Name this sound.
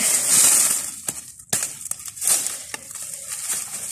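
rustling leaves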